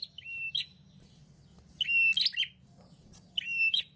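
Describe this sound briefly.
Red-headed prenjak, a tailorbird (cinenen), calling noisily.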